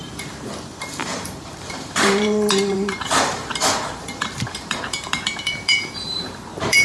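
Metal spoon stirring jam into kefir and clinking against a cut-crystal glass bowl, light clinks that ring briefly, coming thicker near the end. A short hummed voice sound about two seconds in.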